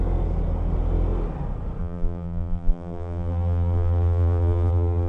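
Motor scooter engine running steadily at low speed under load on a steep climb. It eases off about a second in, then picks up again about two and a half seconds in.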